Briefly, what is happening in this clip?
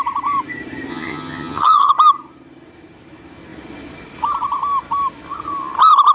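Zebra doves (perkutut) cooing.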